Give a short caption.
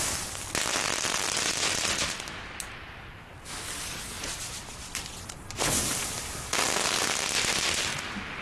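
A ground firework (the 'Explode Big Balls') going off: scattered sharp cracks.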